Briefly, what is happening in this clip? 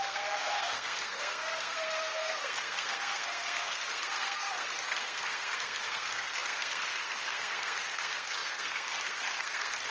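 Studio audience applauding, starting suddenly and going on steadily.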